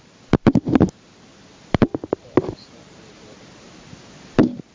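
Handling knocks and clicks from a toy M4A1 BB gun held right at the microphone: a quick cluster about half a second in, another around two seconds, and a single knock near the end.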